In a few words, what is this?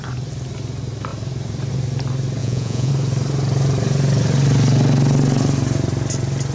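engine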